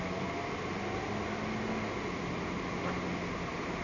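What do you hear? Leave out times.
Steady cabin noise of a car being driven slowly: engine hum and road noise, the hum shifting a little in pitch as the speed changes.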